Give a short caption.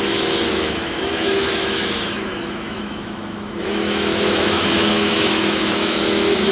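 Motorised brush cutter running at high revs, its engine note wavering as the throttle is worked.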